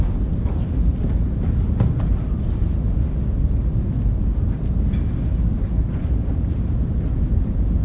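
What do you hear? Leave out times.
Steady low rumble of a large room's background noise, with a few faint soft knocks from players' footsteps on artificial turf as they run a dodge drill.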